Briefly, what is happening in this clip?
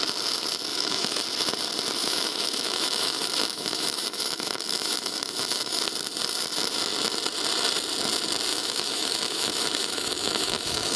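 Gasless MIG welding with self-shielded flux-cored wire, vertical up at 17 V and 5 m/min wire feed: the arc gives a steady crackle and hiss. The welder judges the current still too high, as it undercuts the metal.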